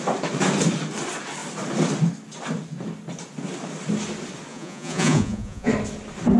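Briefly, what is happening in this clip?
Handling noise: rustling and knocking as fabric padding and tools are moved about.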